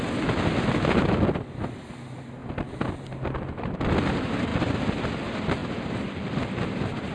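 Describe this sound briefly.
Wind buffeting the microphone and water rushing past as a rigid inflatable boat runs at speed.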